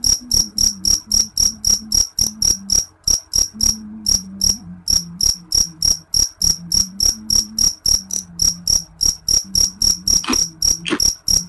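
Crickets chirping in a loud, even rhythm of about four or five chirps a second. Near the end a sliding tone falls in pitch over a couple of seconds.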